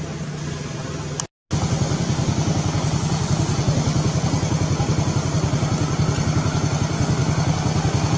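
A small engine running steadily with a fast, even pulse. It breaks off in a brief gap of silence about one and a half seconds in, then comes back louder.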